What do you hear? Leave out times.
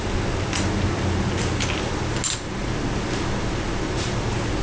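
Small wooden dominoes clicking as they are picked up, set down and knocked against one another on a hardwood floor.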